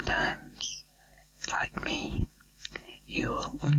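A man's whispered speech in short phrases, with a few small clicks between them.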